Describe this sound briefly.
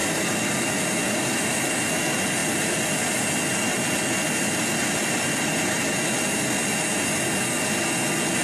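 CNC router spindle running at high speed while its cutter bores a lock hole into the edge of a wooden door: a steady high whine over constant cutting and machine noise.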